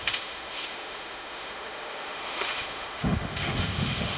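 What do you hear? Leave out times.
Wind gusting on the microphone.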